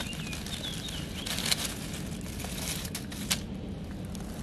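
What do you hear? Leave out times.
Dry fallen leaves rustling and crackling in a few short spells as a hand digs into the leaf litter to pick morel mushrooms.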